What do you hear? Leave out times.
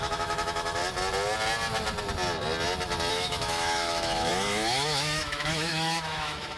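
Beta 50cc two-stroke motorcycle engine revving.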